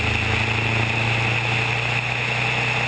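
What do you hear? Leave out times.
Fournier light aircraft's piston engine running with a steady low drone and rushing airflow, heard from a camera on the wing.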